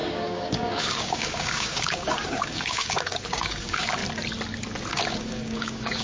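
Meat frying in fat in a goulash kettle: a dense, irregular sizzle with sharp spitting crackles.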